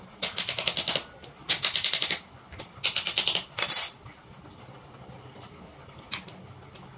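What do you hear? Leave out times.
Wooden bird cage bars and frame pieces knocking and clattering against a hard floor and each other as they are handled: scattered light clicks.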